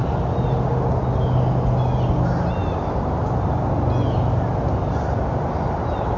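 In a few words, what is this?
bird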